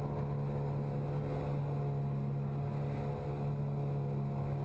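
Yamaha 9.9 hp two-stroke kicker outboard running steadily at wide open throttle, pushing a loaded 17-foot boat at about 5 mph.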